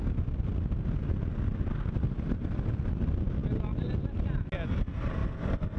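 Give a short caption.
Loud wind buffeting on an action camera's microphone while a Yamaha R15 V3 motorcycle is ridden at highway speed, with the bike running underneath.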